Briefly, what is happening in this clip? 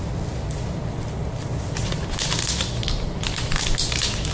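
Trading card packs being torn open and the cards handled: crinkling wrapper and card rustling in irregular clusters of sharp crackles.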